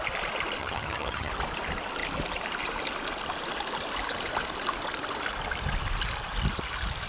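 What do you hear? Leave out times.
Shallow creek water running and trickling over rocks in a steady rush, with a few soft low thumps now and then.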